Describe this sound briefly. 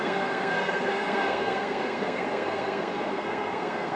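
Queensland Rail electric suburban train running past.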